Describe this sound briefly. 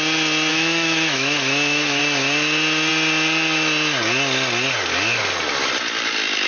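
Stihl 088 Magnum 120cc two-stroke chainsaw running at high revs while cutting through a large log, its engine pitch wavering under load.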